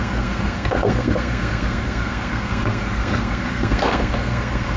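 Low steady room hum with a few light knocks and clicks as things are handled on a tabletop, the loudest about a second in and another near four seconds.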